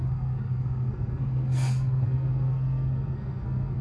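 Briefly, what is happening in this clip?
Dodge Charger's V8 engine heard from inside the cabin at freeway speed, running in its normal, not sport, mode.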